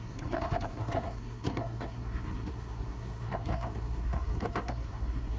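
Irregular light clicks and taps, about a dozen, some in quick pairs, over a steady low electrical hum.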